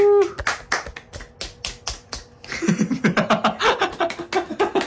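Two people clapping their hands in quick, uneven claps, joined about three seconds in by excited voices over the clapping.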